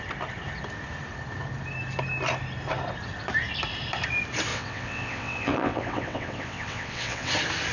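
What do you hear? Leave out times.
Palette knife clicking, tapping and scraping against a wooden paint palette as oil paint is mixed.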